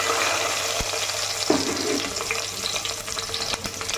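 Whole spices (cumin seeds, cinnamon and star anise) sizzling and crackling in hot mustard oil, a steady hiss that starts suddenly as they hit the oil and eases slightly toward the end.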